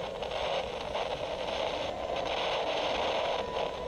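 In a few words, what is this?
static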